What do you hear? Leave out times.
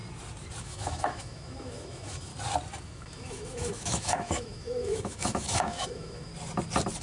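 A cleaver slicing the skin off a pineapple and knocking down onto a wooden cutting board: about a dozen sharp, irregular chops, with a faint high insect drone behind them.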